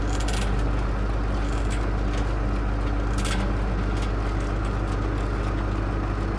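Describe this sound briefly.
Heavy mobile crane's diesel engine running steadily under load while it lowers a 34-ton steel bridge deck, with scattered sharp metallic clicks and knocks.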